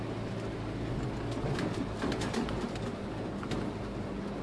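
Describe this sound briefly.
Off-road vehicle's engine heard from inside the cab, running at a steady light throttle on a gravel track.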